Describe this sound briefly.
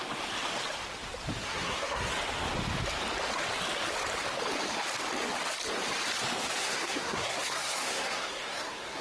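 Shallow sea water lapping and sloshing at the shoreline, with wind buffeting the microphone.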